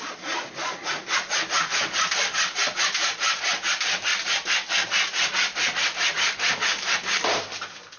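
One plastic packing strap sawn rapidly back and forth across another, rasping at about five strokes a second as the friction heats the embossed bands. The rubbing stops suddenly a little after seven seconds in, when the heated strap pops apart.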